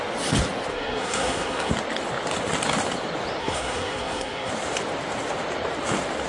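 A sharp knock about half a second in, then a softer knock and a few light taps and clicks over steady outdoor background noise.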